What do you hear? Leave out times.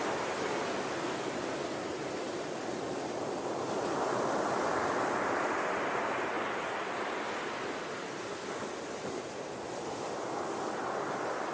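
Sea waves breaking on a beach: surf that swells and eases in slow surges.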